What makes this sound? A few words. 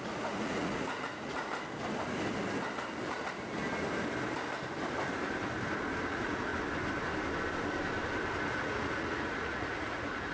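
subway train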